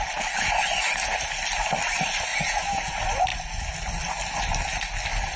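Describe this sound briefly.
Water noise heard underwater through a camera housing: sloshing and gurgling with a fine crackle of clicks.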